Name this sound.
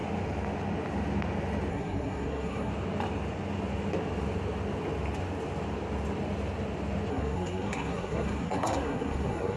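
pistol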